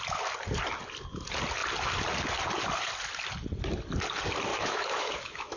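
Hands scrubbing a muddy toy in shallow pond water, splashing and sloshing unevenly, pausing briefly twice.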